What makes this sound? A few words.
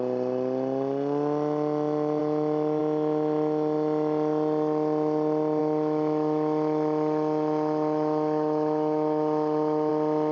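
fire pump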